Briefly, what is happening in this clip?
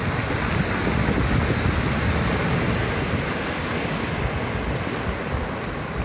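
Rough sea surf breaking and churning among rocks and onto a dark pebble beach, swelling and easing in waves, with wind buffeting the microphone.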